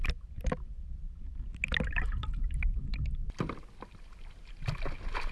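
Muffled water noise with scattered sharp clicks, as heard underwater, then from about three and a half seconds in, brighter surface water sloshing and splashing around a small yellowfin tuna being reeled up beside a kayak.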